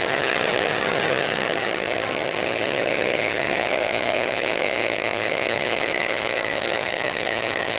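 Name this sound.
jet airliner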